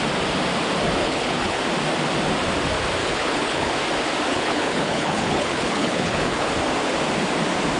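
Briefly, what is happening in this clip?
Tukad Cepung waterfall.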